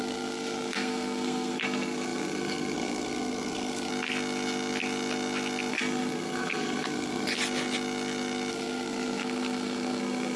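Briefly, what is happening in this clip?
A steady electrical hum.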